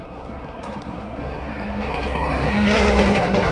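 A truck coming up the road and passing close by, its engine and tyre noise growing steadily louder to a peak near the end.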